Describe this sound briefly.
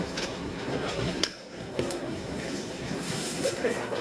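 Indistinct background chatter of several people echoing in a large gym hall.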